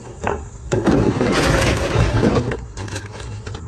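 Clatter and knocking of a plastic grooming caddy full of spray bottles being set down among tack in a pickup truck bed, with footsteps on gravel. The loudest stretch runs for about two seconds from a second in, then fades to a few light knocks.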